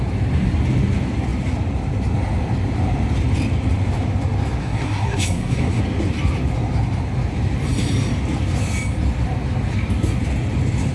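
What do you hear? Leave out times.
Loaded freight wagons of a log train rolling past on the track: a steady rumble of steel wheels on rail, with a few brief high-pitched wheel squeaks along the way.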